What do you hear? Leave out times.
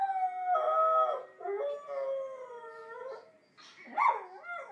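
An Australian Kelpie howling, a series of long howls that start high and slide down in pitch, with short breaks between them.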